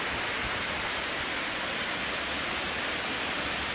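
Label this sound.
flowing water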